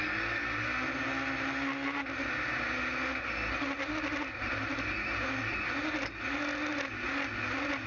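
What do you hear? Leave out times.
Ford Fiesta rallycross car's engine at race pace, heard from inside the cockpit: it revs up through the gears, the pitch climbing and dropping back at each shift, again and again.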